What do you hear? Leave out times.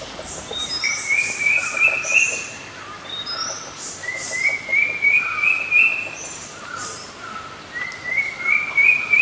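Forest birds calling.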